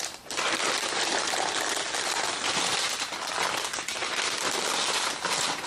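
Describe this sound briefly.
Sheets of white packing paper crinkling and rustling as ceramic bowls are wrapped in them, in long spells with a few short pauses.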